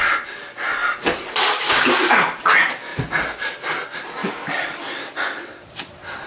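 A person breathing hard with rustling movement in the dark, then one sharp click about six seconds in as a pocket lighter is flicked alight.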